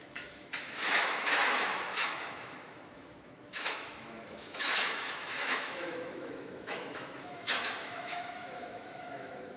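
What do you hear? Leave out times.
Steel roller chain clinking and rattling as it is pulled by hand through a packing-machine conveyor: irregular metallic clicks.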